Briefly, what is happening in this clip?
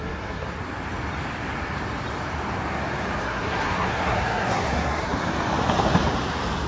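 A vehicle passing on the street over steady traffic noise.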